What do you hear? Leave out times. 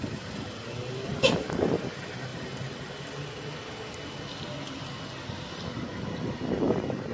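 Vehicle noise as an electric-converted cab-over truck chassis drives slowly across an open lot.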